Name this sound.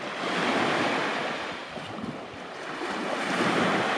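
sea waves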